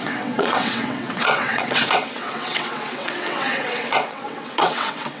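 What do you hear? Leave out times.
Hands kneading crumbly whole-wheat biscuit dough in a steel bowl: soft rustling and pressing, broken by irregular sharp knocks and clicks of hands and dough against the bowl's metal.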